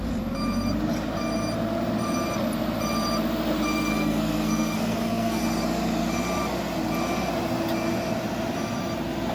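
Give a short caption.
JCB 3CX backhoe loader's diesel engine running and revving as the machine moves.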